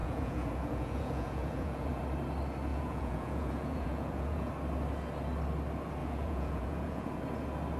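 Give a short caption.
Heavy truck with a front-mounted snow plough driving on a snowy road, heard from inside the cab: a steady low engine drone under a dense rushing noise.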